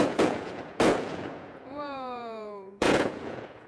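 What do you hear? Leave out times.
Fireworks going off shot after shot.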